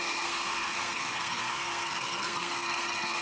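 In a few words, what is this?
hair dryer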